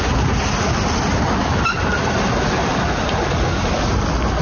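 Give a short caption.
Steady rush of wind buffeting the microphone over the running engine of a Yezdi motorcycle being ridden at speed.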